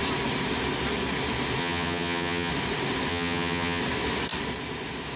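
Steady hum and hiss of running equipment in a jet cockpit with a thin steady tone, as a pitot-static test set drives the altimeters through a fast simulated descent. A single sharp click about four seconds in, after which the noise drops a little for about a second.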